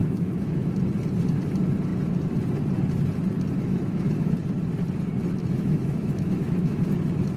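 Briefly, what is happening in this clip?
Jet airliner cabin noise heard from a window seat over the wing: a loud, steady engine noise.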